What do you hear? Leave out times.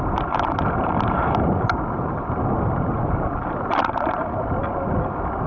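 Steady rushing wind and rolling noise picked up by a camera mounted on a moving bicycle.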